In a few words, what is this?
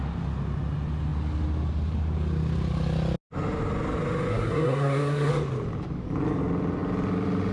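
vehicle engine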